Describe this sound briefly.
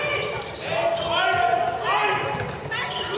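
Handball match in a sports hall: a ball bouncing on the court floor again and again, with players' voices calling out, echoing in the large hall.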